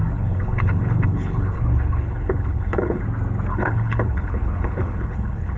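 Hands working the upper radiator hose and its clamp free, with a few light clicks and knocks a few seconds in, over a steady low hum.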